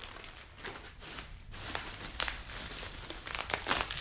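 Plastic packaging bag crinkling and rustling as it is handled and pulled open by hand, with scattered small crackles. The bag holds a coiled braided oil-cooler line.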